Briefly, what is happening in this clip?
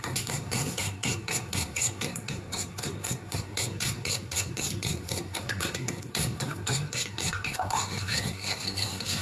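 Eggs, sugar and milk being beaten by hand in a glass bowl.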